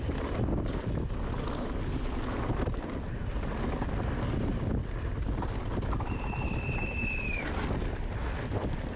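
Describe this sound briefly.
Wind buffeting the microphone during a fast downhill mountain-bike run, over a steady rumble with frequent knocks and rattles from the rough course.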